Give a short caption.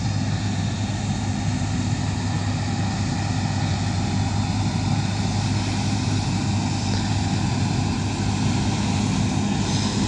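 John Deere S680i combine harvester running while harvesting wheat: a steady diesel engine drone with a deep hum, slowly growing louder as the machine comes closer.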